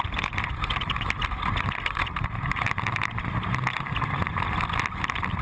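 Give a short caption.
Off-road pre-runner vehicle driving fast on a dirt road. Its engine drone mixes with tyre and chassis noise from the rough surface, steady and loud throughout.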